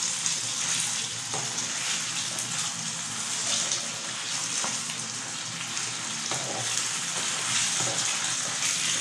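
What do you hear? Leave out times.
Pieces of meat in a thick tomato sauce sizzling in a metal frying pan as a wooden spoon stirs them, with a scattering of short scrapes and knocks of the spoon against the pan.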